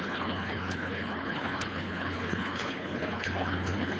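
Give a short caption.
Steady background noise with a constant low hum, picked up by an open microphone.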